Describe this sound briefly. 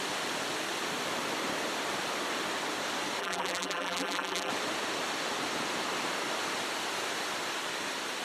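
Ocean surf washing onto a sandy beach: a steady rush of noise that rises and falls gently with the waves.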